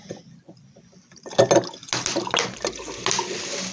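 Vinegar pouring from an upturned plastic bottle into a drinking glass, starting about one and a half seconds in, splashing with irregular glugs and clicks.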